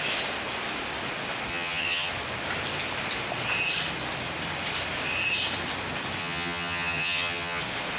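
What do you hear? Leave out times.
Steady rain falling with a constant hiss.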